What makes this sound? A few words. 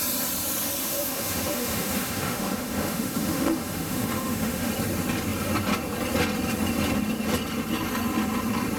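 steam locomotive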